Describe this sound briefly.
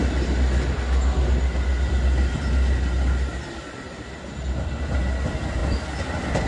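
Stainless-steel bilevel commuter coaches of a Metra train rolling past close by: steady wheel-on-rail noise with a heavy low rumble, a thin steady squeal and occasional clicks.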